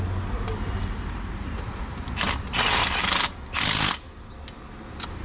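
Cordless driver spinning in the mounting bolts of a glow plug controller bracket, in three short bursts in the second half, over a steady low hum.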